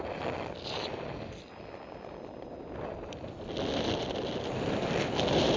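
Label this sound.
wind noise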